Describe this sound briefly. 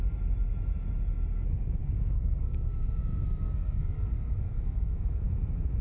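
Riding noise from a Suzuki Hayabusa motorcycle under way: a steady, heavy low rumble of wind and engine at the camera's microphone, with faint steady tones above it.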